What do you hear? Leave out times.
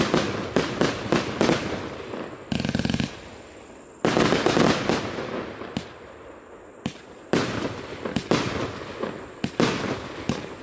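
A 288-shot, 1-inch-calibre multi-shot firework cake firing in rapid succession, a dense run of launch thumps and bursts with a few brief lulls.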